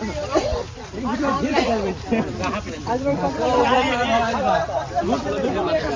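Men's voices talking and chattering in a group, with overlapping, indistinct speech.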